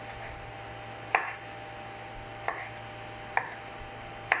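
Kitchen knife slicing a tomato on a wooden cutting board: four sharp knocks of the blade on the board, roughly a second apart, over a steady low hum.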